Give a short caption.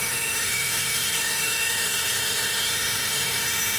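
Podiatry nail drill with a rotary burr grinding down a thick fungal toenail, thinning the nail.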